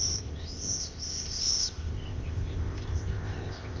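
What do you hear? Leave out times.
Several songbirds chirping and trilling in many overlapping voices.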